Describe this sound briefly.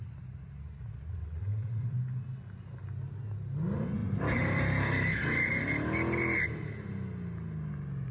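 Ford Mustang V8 revving up in a drift attempt.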